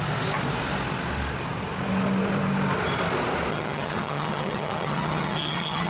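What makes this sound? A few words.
background noise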